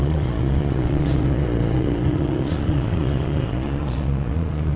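Steady rumble of city road traffic, cars driving on the surrounding streets, with faint ticks about every second and a half.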